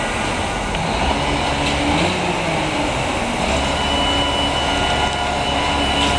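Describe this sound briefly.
1980 Autocar refuse truck with a Leach 2RII rear-loading packer: its engine revs up and down several times, over a steady heavy rumble.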